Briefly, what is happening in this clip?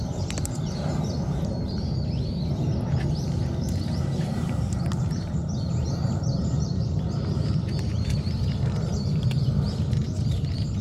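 Small birds chirping over and over above a steady low outdoor rumble.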